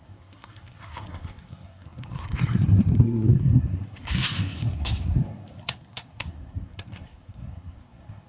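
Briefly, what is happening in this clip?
Plastic gold pan being shaken under water with a load of river gravel and sand.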